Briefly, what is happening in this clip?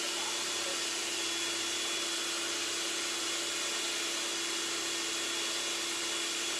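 Electric food processor running loud and steady, its blade grinding a falafel mix of chickpeas, parsley, cilantro and onion; a constant motor hum with a steady tone over it.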